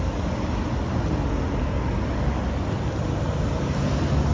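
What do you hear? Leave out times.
Steady low rumble of a bicycle ride along brick paving beside a busy road: wind on the microphone, tyre noise and road traffic passing.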